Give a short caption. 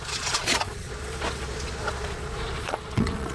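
A large honey bee colony buzzing steadily as a continuous hum. Sharp knocks and scrapes come through it now and then.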